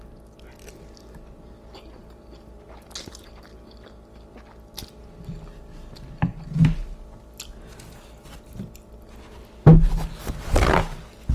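A person eating instant noodles close to the microphone: chewing and biting with small wet clicks, and louder eating noises about six and a half seconds in and again for over a second near the end.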